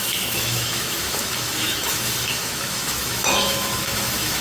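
Batter-coated cauliflower florets deep-frying in hot oil in a metal kadai, a steady sizzle as they are turned with a perforated metal skimmer. About three and a half seconds in, the skimmer strikes the pan once with a ringing metal clink.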